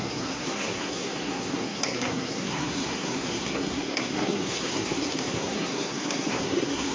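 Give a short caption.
Automatic single-roll toilet paper flow-wrapping machine running: a steady mechanical clatter with frequent light clicks and a thin, steady high whine.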